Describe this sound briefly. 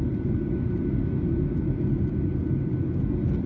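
Steady low roar of jet airliner cabin noise in flight: engines and airflow heard from a window seat.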